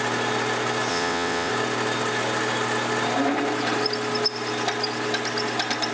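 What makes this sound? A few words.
metal lathe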